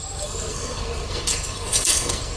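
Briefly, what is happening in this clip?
Steel tools clinking and scraping against a cast-aluminium part as it is worked.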